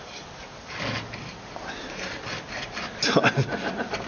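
Rubber bush of a Toyota Prado 150's front lower control arm being twisted back and forth by hand so that its rusty sleeve works loose: a quiet rubbing. Laughter near the end.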